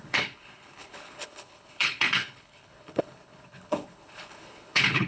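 Bottles and ornaments being set down and shifted on a shelf tray: a series of light knocks and clinks, a few at a time, with short quiet gaps between them.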